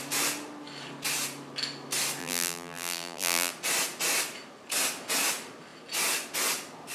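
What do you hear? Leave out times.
Aerosol spray paint can spraying in dozens of short bursts, often two or three in quick succession with brief pauses between, as paint is laid on in light passes.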